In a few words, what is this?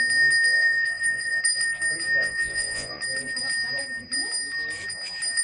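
hand bell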